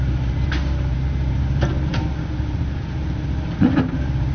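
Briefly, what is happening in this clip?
CAT 307E2 mini excavator's diesel engine running steadily while digging, with sharp clanks and knocks scattered through it.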